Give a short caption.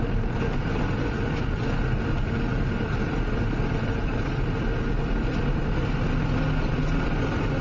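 Vehicle driving steadily along a rough road: a constant engine drone mixed with tyre and road noise, with a few faint knocks.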